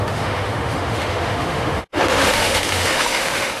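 Steady machine noise from a screw-auger conveyor moving glass cullet. After a sudden cut about halfway, it gives way to broken glass being crushed between the rollers of a grinder: a dense, continuous clinking and grinding of glass shards.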